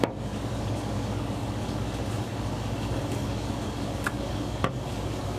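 Steady low machine hum, with three sharp clicks of a knife on a plastic cutting board, the first just after the start and two more near the end.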